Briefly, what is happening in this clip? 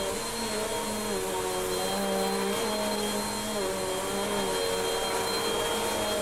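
Bissell upright vacuum cleaner running on carpet, its motor pitch wavering as it is pushed back and forth.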